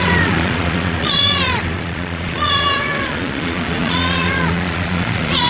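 A small cat meowing over and over, begging for dry food: five meows about a second and a half apart, each starting high and falling in pitch.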